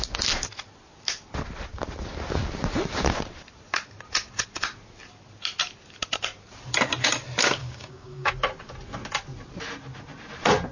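Handling of a coiled USB cable and a plastic plug-in power adapter: soft rustling and a scatter of small plastic clicks and taps as the cable is uncoiled and plugged in, with one louder click near the end.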